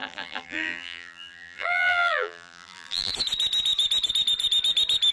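Several caged songbirds singing loudly at once, straw-headed bulbuls among them. Quick repeated notes at first, then one loud rising-and-falling whistle about one and a half seconds in, then a fast rattling trill lasting a couple of seconds.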